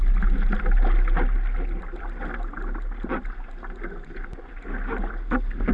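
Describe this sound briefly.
Seawater splashing and sloshing against a surfboard and its nose-mounted action camera as a surfer paddles and sits on the board, over a steady low rumble on the microphone.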